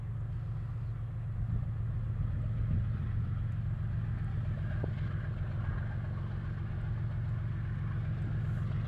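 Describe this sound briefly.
GEU-40 diesel-electric locomotive hauling a freight train, its diesel engine a steady low hum that grows louder as the train approaches.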